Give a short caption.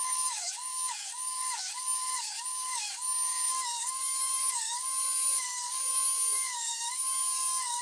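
Drill Doctor drill-bit sharpener's small electric motor running with a steady high whine.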